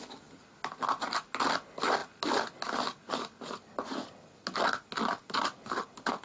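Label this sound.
palette knife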